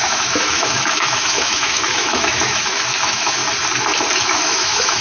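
Chicken pakodi pieces deep-frying in hot oil in a kadai: a steady sizzle with small scattered pops.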